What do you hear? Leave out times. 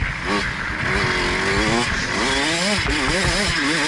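KTM 65SX two-stroke dirt bike engine revving.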